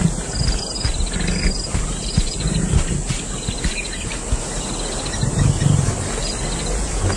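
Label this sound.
lion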